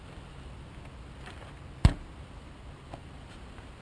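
A single sharp knock about two seconds in, with a much fainter click about a second later, over a low steady background hush.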